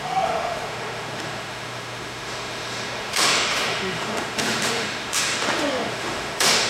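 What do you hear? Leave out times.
Inline hockey play: a series of sharp cracks and knocks from sticks hitting the puck and the puck striking the rink boards.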